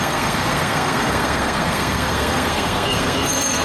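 Steady road traffic noise, a continuous rushing hum of passing vehicles.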